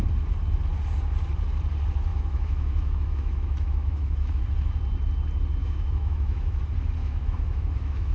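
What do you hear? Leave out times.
Steady wind buffeting the microphone, a constant low rumble, with sea water washing against the concrete breakwater blocks beneath it.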